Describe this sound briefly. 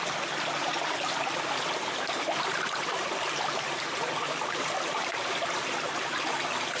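Shallow stream trickling over stones, with scattered light clicks and knocks of oyster shells being handled in the water.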